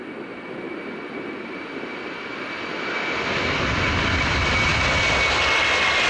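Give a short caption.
Twin-engine widebody jet airliner, a Turkish Airlines Airbus A330, taking off at full thrust. The engine noise grows steadily louder as it rolls, lifts off and climbs past.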